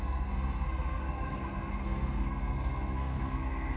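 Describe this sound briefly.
Dubai Metro train running at speed, heard from inside the carriage: a steady rumble with a whine over it.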